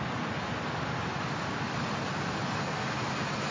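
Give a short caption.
Steady outdoor background noise: an even, constant rumble with no distinct events.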